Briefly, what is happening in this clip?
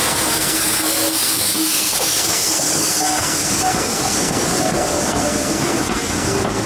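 BR Standard Class 4 steam locomotive 75069 standing with a steady hiss of steam and a thin whistling tone.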